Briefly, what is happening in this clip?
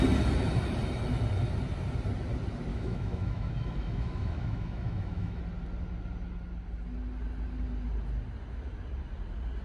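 A train running past close by.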